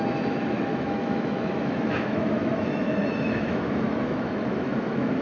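Siemens R160B subway car coming to a stop in the station: a low rumble under a steady electrical whine. A short, sharp burst of noise comes near the end.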